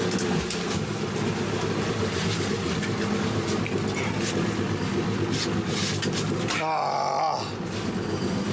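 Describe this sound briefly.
Boat engine running at steady revs as the boat moves along.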